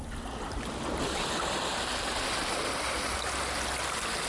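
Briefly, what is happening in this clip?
Small sea waves lapping and sloshing against a camera held at the water's surface.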